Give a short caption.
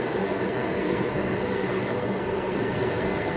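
Steady whir of a fan running, with a low hum underneath.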